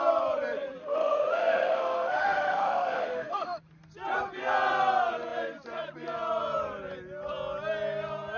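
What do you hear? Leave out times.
A group of footballers chanting together in loud, drawn-out sung phrases, each sliding down in pitch, with brief breaks between them.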